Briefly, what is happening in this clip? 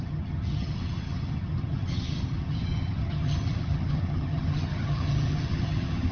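Norfolk Southern double-stack freight train approaching and passing behind a GE ES44DC and an EMD SD70M-2 diesel-electric locomotive, the engines giving a steady low drone.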